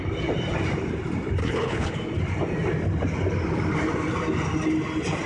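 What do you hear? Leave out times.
Double-stack container train cars rolling past, a loud steady rumble of steel wheels on rail with clicks as the wheels cross rail joints.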